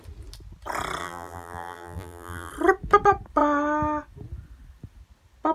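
A man's voice making a loud, rough, drawn-out noise for about two seconds. It is followed by a few short voiced sounds and a briefly held hummed note about three and a half seconds in.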